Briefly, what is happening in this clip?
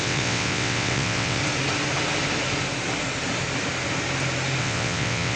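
Truck's diesel engine running with a steady low drone, heard from inside the cab along with road and wind noise as the truck drives.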